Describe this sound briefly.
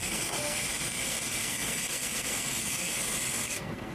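Whipped cream dispenser hissing as it pipes cream.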